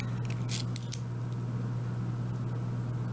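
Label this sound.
padlock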